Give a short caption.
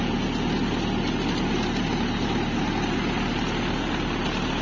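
Garlic planter running.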